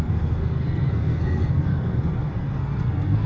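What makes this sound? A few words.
vehicle engine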